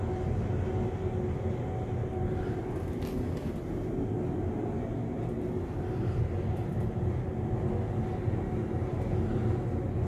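Ride noise inside a 2008 ThyssenKrupp machine-room-less traction elevator car travelling upward: a steady low rumble with a faint hum over it, and a couple of faint clicks.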